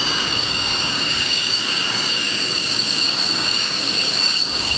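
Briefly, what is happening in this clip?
F-15E Strike Eagle jet engines.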